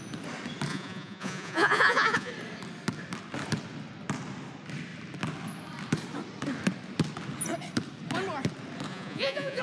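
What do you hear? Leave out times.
A basketball bouncing on a hardwood gym floor in sharp, repeated strikes.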